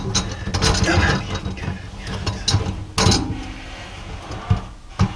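Metal clicks and clinks of a garbage disposal's mounting ring and snap ring being handled and fitted onto a sink flange from below. There is a quick run of small rattles at first and one sharp, louder click about three seconds in.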